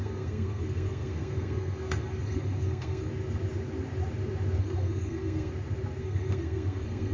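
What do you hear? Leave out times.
Steady low rumble from the stove under the wok, with a few sharp clicks scattered through it.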